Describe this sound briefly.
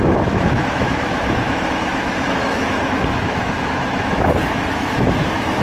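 Cat TH63 telehandler's diesel engine running, with the boom being worked on hydraulics; the sound rises in several brief surges.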